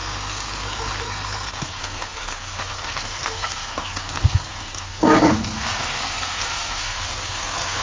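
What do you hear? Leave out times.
Grated apple frying in hot desi ghee in a nonstick kadai, sizzling as it is stirred and spread with a spatula.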